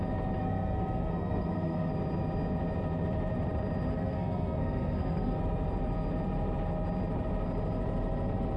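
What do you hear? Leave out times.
Bell 206 JetRanger helicopter heard from inside the cockpit in low-level flight. Its Allison 250 turboshaft gives a steady whine over the dense, even rumble of the engine and rotor.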